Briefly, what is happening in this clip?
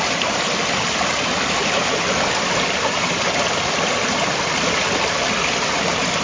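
Gentle forest stream flowing and trickling in a steady, even rush of water, more hiss and splash than low rumble.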